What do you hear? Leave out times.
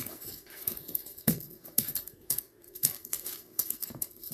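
Two small dogs play-wrestling on a hard plank floor: irregular clicks, scrabbles and scuffles of claws and paws, with a steady low hum underneath.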